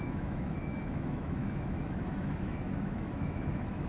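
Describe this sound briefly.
Grimaldi ferry Catalina's diesel engines and funnel exhaust running steadily at berth, a deep even rumble heard on the open deck. A faint repeated beeping comes and goes behind it.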